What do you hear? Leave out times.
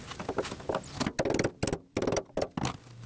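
Metal tool work on a fuel tank: a screwdriver clicks, knocks and scrapes against the tabs of the fuel level sender as it is pried and tapped loose, in short irregular strokes.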